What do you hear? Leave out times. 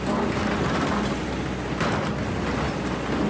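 A Kobelco hydraulic excavator's diesel engine runs steadily under load while its steel bucket scrapes and knocks against boulders and loose rock. Irregular clunks and grinding scrapes sound over the engine.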